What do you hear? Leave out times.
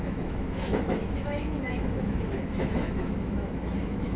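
Heard from inside the cab of a JR Hokkaido H100 diesel-electric railcar rolling slowly: a steady rumble of the wheels on the rails with scattered clicks.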